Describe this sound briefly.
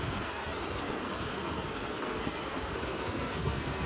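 Small waterfall cascading over dark rock: a steady rush of falling water.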